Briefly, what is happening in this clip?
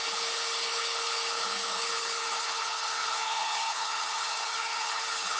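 CNC router spindle running with a steady high whine while a quarter-inch spiral bit bores holes in half-inch Baltic birch plywood.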